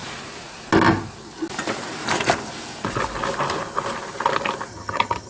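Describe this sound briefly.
Water boiling in a lidded pot.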